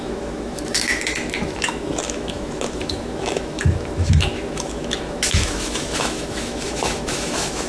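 Candied strawberries being bitten and chewed, their sugar-glazed shells crunching in short, scattered crackles and clicks. A few dull knocks come about four and five and a half seconds in.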